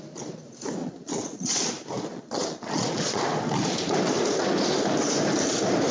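A drill team's footfalls striking a hardwood gym floor in step, sharp knocks about two a second, mixed with the knocks of drill rifles being handled. From about halfway in, a denser and steadier noise takes over.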